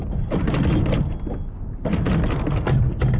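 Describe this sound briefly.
Anchor chain coming aboard over the bow windlass, clanking in irregular bursts as the links feed over the gypsy, over a steady low rumble.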